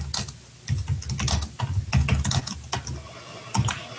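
Typing on a computer keyboard: a quick, irregular run of faint keystrokes.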